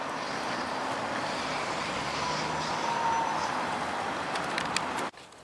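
Steady noise of passing motor traffic, swelling a little in the middle with a faint, slightly falling whine. It cuts off suddenly about five seconds in, leaving much quieter outdoor background.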